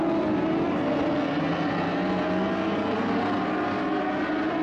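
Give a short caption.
A pack of dwarf race cars running on a dirt oval, several high-revving motorcycle-type engines at once, their pitches rising and falling over one another as the drivers get on and off the throttle.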